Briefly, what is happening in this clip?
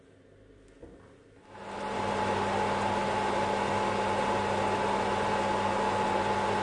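Kitchen water noise while noodles are cooked and rinsed.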